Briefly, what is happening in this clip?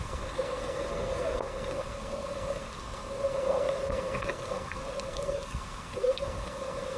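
Muffled sound of a camera recording underwater.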